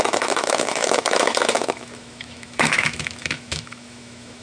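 Hollow plastic surprise egg rattled in the hand: rapid clattering for about two seconds, then one sharp plastic click and a few lighter clicks as the shell halves are handled.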